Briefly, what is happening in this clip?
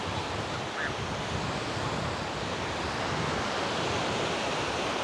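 Black Sea surf washing steadily onto the beach, with wind buffeting the microphone.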